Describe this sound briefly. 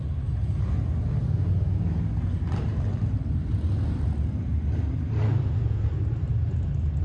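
A procession of motorcycles riding slowly past one after another, their engines running with a continuous low-pitched rumble.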